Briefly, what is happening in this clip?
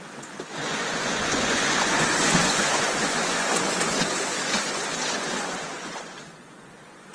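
Whitewater rapids rushing and splashing around a kayak as it is paddled through, with wind buffeting the microphone and low thumps of water striking the boat and camera.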